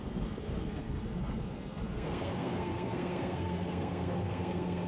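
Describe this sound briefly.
Small fishing boat's engine running steadily under way, with water rushing past the hull and wind buffeting the microphone. The mix changes abruptly several times.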